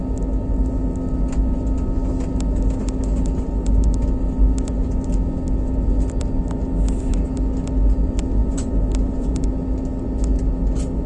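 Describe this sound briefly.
Inside an Airbus A320neo cabin while taxiing: a steady low rumble and an even engine hum at idle.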